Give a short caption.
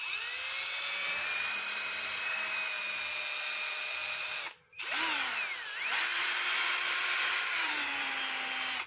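Red Horse cordless drill motor running free with no load: a short blip.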